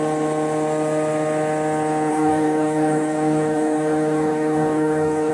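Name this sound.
planer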